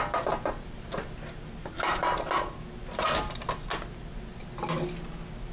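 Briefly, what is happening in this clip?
Small engine's sheet-metal blower housing being worked down into place over the flywheel: a series of metal clanks, rattles and scrapes.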